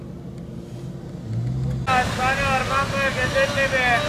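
Road traffic with a minibus and a car driving past: a low engine hum that grows louder. About two seconds in, it cuts abruptly to street ambience with people's voices close by.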